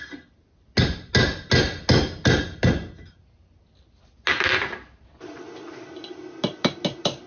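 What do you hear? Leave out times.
Hand hammer striking a hot steel bar over the anvil horn to bend it into a loop.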